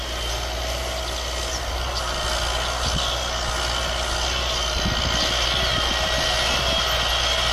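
Valmet 985 tractor's diesel engine heard faintly from across the field, a steady drone as it pulls an offset disc harrow, growing slightly louder.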